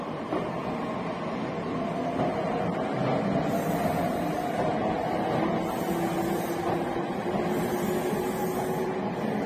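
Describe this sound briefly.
Red Meitetsu electric train running into an underground station platform.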